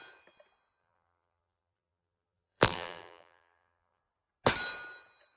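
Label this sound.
pistol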